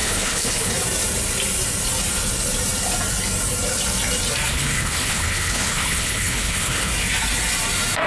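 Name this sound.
water tap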